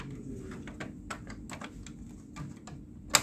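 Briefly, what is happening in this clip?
Irregular clicks and taps of hands handling a RAID controller card and its metal bracket inside an open server chassis.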